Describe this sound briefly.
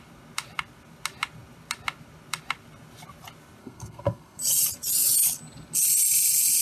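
Six pairs of sharp clicks from the transmitter's buttons being pressed and released.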